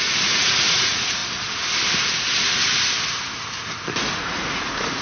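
Steady hissing rustle and scrape of a large woven ground-cover tarp being dragged back across the soil.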